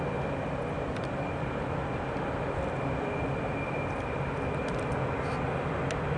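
Three BNSF diesel locomotives working upgrade with an autorack train, a steady low engine drone with a thin, steady high whine above it.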